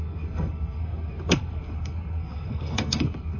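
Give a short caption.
Irregular clicks and knocks of a hard plastic and metal drill attachment being handled and fitted onto a cordless drill.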